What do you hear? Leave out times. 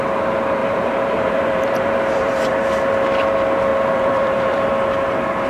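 Distant twin-engine jet airliner on approach: a steady engine drone with a fixed whine over a rushing noise.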